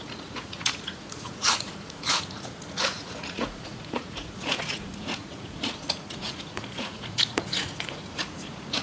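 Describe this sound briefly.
A person chewing and crunching mouthfuls of spicy octopus salad with raw vegetables such as lettuce, close to the microphone. Crisp crunches and bites come at irregular intervals throughout.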